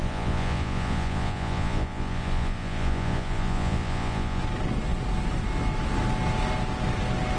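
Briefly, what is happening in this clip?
Airbus Helicopters AS365 N3 Dauphin running on the ground, its twin turboshaft engines making a steady whine over rotor noise, in an engine test run after preventive maintenance.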